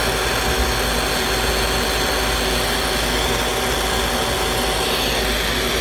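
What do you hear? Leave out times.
Glassworking bench torch flame burning steadily, an even, unbroken rushing noise.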